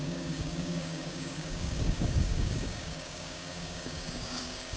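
An engine idling: a steady low hum, with a louder stretch of low rumbling about two seconds in.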